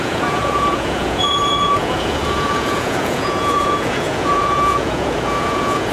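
Vehicle reversing alarm beeping steadily, about one half-second beep each second, over steady background noise.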